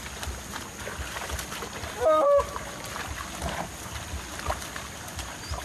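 A ploughman's short, high call to his pair of yoked bulls, about two seconds in, one brief cry that slides slightly down in pitch. Otherwise only faint low rumbling and small ticks from the field work.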